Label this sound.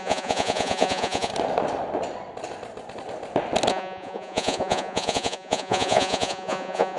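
paintball marker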